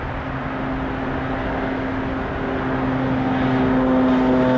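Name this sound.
jet airliner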